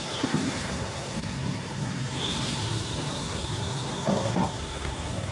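Quail pieces deep-frying in mustard oil in an iron kadhai: a loud, steady sizzle that brightens as fresh pieces go into the oil at the start. A thin, steady high whistle-like tone joins about halfway through.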